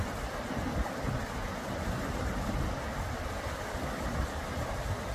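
Steady rush of flowing stream water, an even hiss over a low, uneven rumble.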